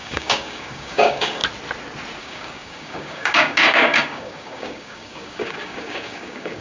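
Scattered knocks and clatters of shoes being handled on a wooden shoe cabinet, with a few single knocks in the first half and the loudest cluster about three to four seconds in.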